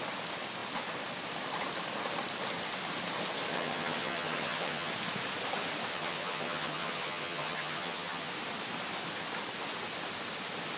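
Heavy rain falling on a concrete patio: a steady hiss with scattered taps of single drops.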